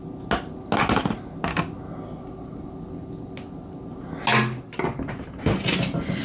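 Metal ladle clattering and scraping against a disposable aluminium foil pan as meat sauce is spread over a lasagna layer, with one loud, sharp knock a little past the middle.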